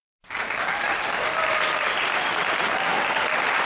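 Crowd applause, dense steady clapping that starts about half a second in.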